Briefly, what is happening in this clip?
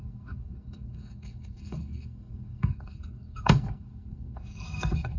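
Small clicks and taps of a 1:200 diecast model airliner being fitted onto its display stand.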